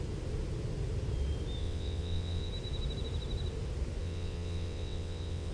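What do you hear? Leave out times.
Small songbirds singing faintly in the woods over a steady low background rumble.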